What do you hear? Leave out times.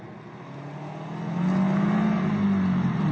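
Subaru BRZ's 2.0-litre flat-four running through a 3-inch single-exit catback exhaust, accelerating hard several times: the engine note rises in pitch through each gear and drops back at the shifts. It swells as the car passes and fades as it pulls away.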